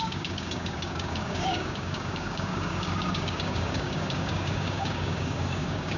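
Jeepney's diesel engine running with a rhythmic ticking clatter of about six ticks a second over a steady low rumble, heard from inside the passenger cabin.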